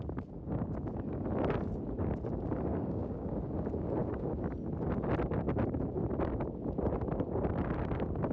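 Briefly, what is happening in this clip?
Wind buffeting a phone's microphone, a loud low rumble that rises and falls in gusts.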